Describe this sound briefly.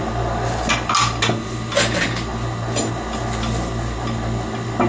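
Office chair's metal tilt mechanism and loose parts being handled and set against the seat base: scattered clicks, clacks and knocks.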